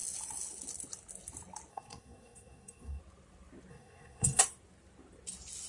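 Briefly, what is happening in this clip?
Sugar syrup poured from a steel pan onto fried boondi in a glass bowl, with liquid pouring and dripping.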